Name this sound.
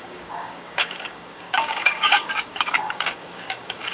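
metal tin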